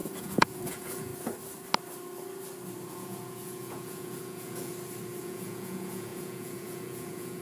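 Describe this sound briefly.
Automatic car wash tunnel machinery running: a steady mechanical hum with a held pitch over an even wash of noise.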